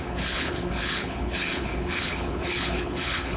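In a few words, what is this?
rag wiping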